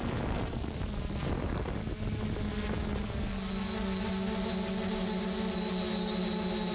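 3DR Solo quadcopter's motors and propellers in flight, picked up on the drone itself: a rushing of wind and prop wash that settles, about three seconds in, into a steady hum made of several pitches with a faint high whine above it.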